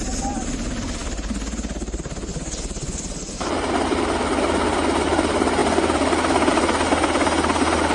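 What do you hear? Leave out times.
Military helicopter running close by: a steady rotor and engine noise with a fast rotor beat.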